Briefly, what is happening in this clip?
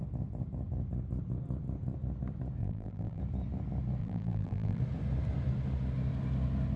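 Classic Japanese cars' petrol engines running and revving as the cars pull away and drive past one after another.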